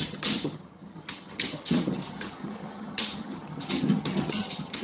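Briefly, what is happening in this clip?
A cat scrabbling and pouncing on a bare hardwood floor: an irregular clatter of sharp claw clicks and soft paw thumps that comes in quick flurries.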